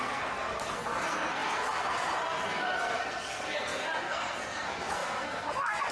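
Badminton play in a large hall: rackets hitting the shuttlecock and shoes squeaking on the court mats, with voices across the hall. Sharp squeaks come near the end.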